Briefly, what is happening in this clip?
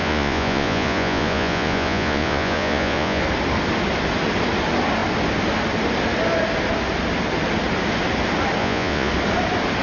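Underground cave waterfall pouring into a pool, a loud steady rush of water.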